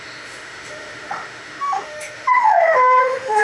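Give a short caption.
Dog whining.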